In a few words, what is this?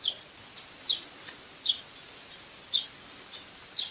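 bird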